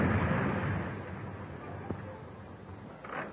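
A truck engine running loudly for about a second and a half, then fading away.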